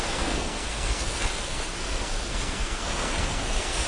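Ocean surf washing and breaking against the rocks below a sea cliff, with wind buffeting the microphone.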